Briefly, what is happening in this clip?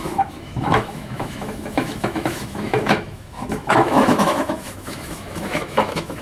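Paper towel rubbing and wiping over the hard plastic body of a toy vehicle, buffing on the final clean-and-shine polish, in uneven bouts with short pauses and light handling knocks.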